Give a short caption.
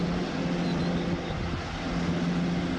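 Wheel loader's diesel engine running steadily while it pushes snow with a front plow blade. It makes a continuous drone with a low hum that fades in and out a few times.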